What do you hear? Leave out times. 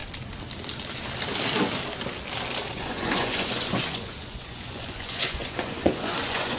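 Hands-on body work: skin, clothing and the treatment table's covering rub, rustle and crinkle in repeated soft swishes.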